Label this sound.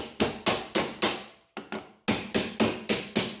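hammering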